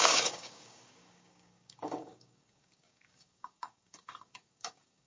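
Thick palm-fruit pulp poured from a bowl into a warm non-stick kadai: a loud wet splash as the pulp lands, fading over about a second, then a softer thud about one and a half seconds in and a run of small taps and clicks near the end.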